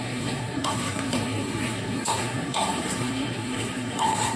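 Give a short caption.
Metal spatula stirring mutton and ground spices in a metal kadai.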